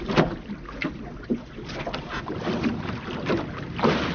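Water slapping and splashing against the plywood hull of a small sailing skiff under way, in irregular knocks. About four seconds in, a louder, steady rush of wind and water takes over.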